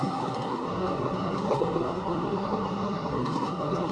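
Steady rushing cabin noise of an Ilyushin Il-96-300 airliner taxiing on its four Aviadvigatel PS-90A turbofans, heard from inside the passenger cabin. A single sharp click about two seconds in.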